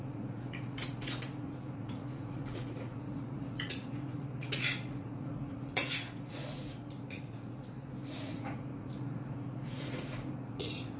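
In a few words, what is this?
fork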